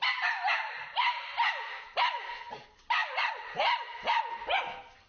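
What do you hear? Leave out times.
Small dog barking excitedly, about ten quick high-pitched barks in a run.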